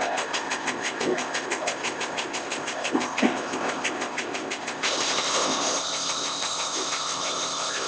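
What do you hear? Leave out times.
Passenger train running, heard from inside its driving cab: running noise with a rapid, even ticking.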